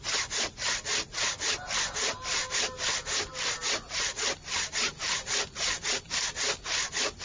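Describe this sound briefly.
Handsaw cutting through a block of very hard mangosteen wood.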